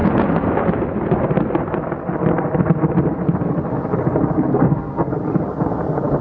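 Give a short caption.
Thunder from a strong thunderstorm.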